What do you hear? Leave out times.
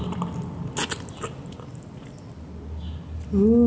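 Close-up eating sounds: scattered soft clicks and crunches of teeth nibbling meat off a small chicken bone.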